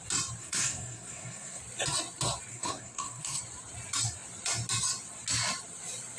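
Chicken adobo in a soy-and-vinegar sauce simmering in a wok: a steady faint sizzle broken by about ten sharp, irregular pops and crackles as the sauce heats toward a boil.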